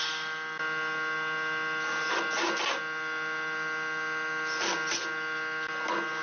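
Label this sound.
cordless drill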